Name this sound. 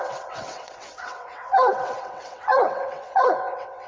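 dog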